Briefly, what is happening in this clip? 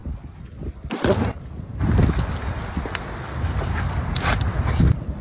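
Sharp smacks of strikes landing on a blocking arm, about five of them spaced irregularly.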